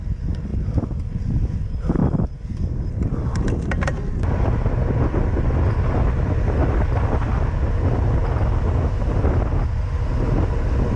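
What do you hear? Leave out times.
Loud, steady wind buffeting on the microphone of a camera riding along on a bicycle at speed, heaviest in the low rumble.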